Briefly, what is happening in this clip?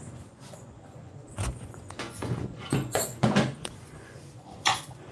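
Dough being handled and kneaded in a bowl, with sharp clinks and knocks of metal bangles and utensils.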